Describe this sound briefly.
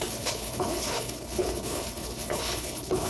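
Minced garlic and diced onions sizzling softly in melted garlic butter in a pot, the sauce base browning, with scattered sharp ticks through it.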